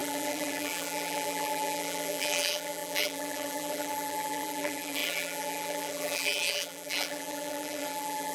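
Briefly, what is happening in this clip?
Jointer running with a steady motor hum while its cutterhead shaves a rough firewood branch pushed across the bed.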